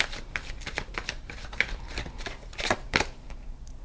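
A tarot deck shuffled by hand: a quick, irregular run of cards slapping and flicking against each other that stops shortly before the end.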